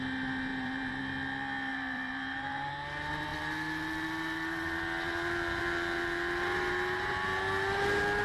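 Racing motorcycle engine at high revs from an onboard camera, held steady for about three seconds, then rising slowly in pitch as the bike accelerates. Wind hiss on the microphone grows as it speeds up.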